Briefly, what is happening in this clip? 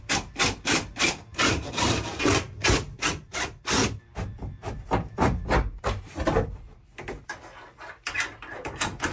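Power driver sinking self-tapping screws through a steel bed bracket into the van's sheet-metal wall: a quick, uneven run of sharp clicks and knocks.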